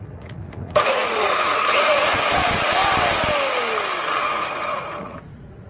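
Homelite 16-inch corded electric chainsaw running with no load: it starts suddenly about a second in, runs for about four seconds, then winds down and stops.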